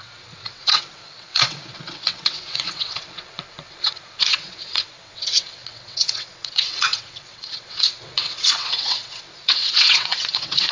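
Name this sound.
slime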